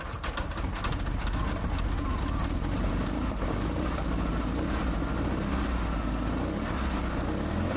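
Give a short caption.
1973 VW Beetle Baja Bug's air-cooled flat-four engine running loudly through its upswept open exhaust, cold and without a choke, so it is kept alive by working the carburettors' throttle.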